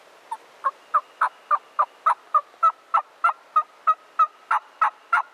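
A long, even run of turkey yelps, about eighteen notes at roughly three a second.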